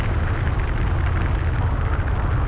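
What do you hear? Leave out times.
Yamaha FJR1300A's inline-four engine running steadily while the motorcycle is ridden, a low steady drone under heavy wind rushing over the camera's microphone.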